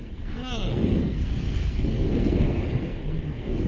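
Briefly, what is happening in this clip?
Wind rushing over the camera microphone of a tandem paraglider in flight.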